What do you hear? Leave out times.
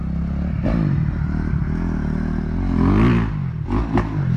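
Dirt bike engine revving, its pitch rising and falling, with a few clattering knocks.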